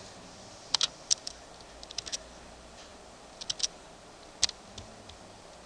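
Sparse light clicks of computer input, a dozen or so in small clusters of two or three, over a faint steady low hum.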